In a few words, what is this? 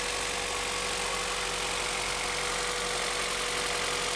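car engine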